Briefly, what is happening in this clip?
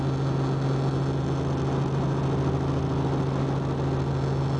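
Helicopter in flight, heard from inside the cabin: a steady engine and rotor drone with a slow, even throb underneath.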